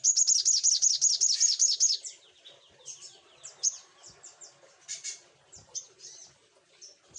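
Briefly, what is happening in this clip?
Olive-backed sunbird singing.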